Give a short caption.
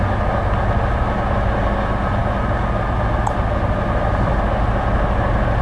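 Diesel locomotive engine running steadily as it approaches at low speed hauling its train, slowly growing louder, with a couple of sharp clicks.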